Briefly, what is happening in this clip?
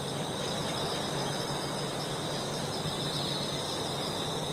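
Crickets and other insects chirping in a steady chorus.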